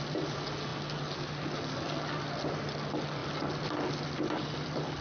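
Diced boneless chicken sizzling steadily in hot oil in a pan as a wooden spatula stirs it, with a few scrapes and knocks of the spatula against the pan, the loudest about four seconds in. The chicken is still releasing water, which is being fried off.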